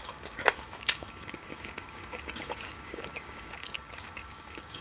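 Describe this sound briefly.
Close-miked chewing and mouth sounds of a man eating curry chicken with his fingers: soft, irregular smacks and small clicks. A faint steady high hum sits underneath.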